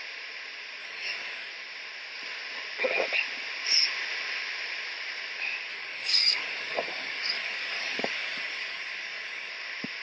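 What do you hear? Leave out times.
Steady rushing hiss of a cascading rock waterfall.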